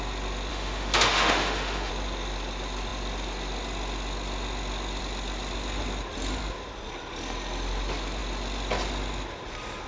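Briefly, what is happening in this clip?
Recycling truck's diesel engine rumbling, revving up and holding high revs several times as it works the kerbside pickup, with a whine that rises and falls with the revs.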